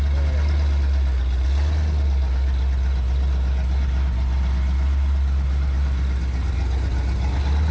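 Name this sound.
car engine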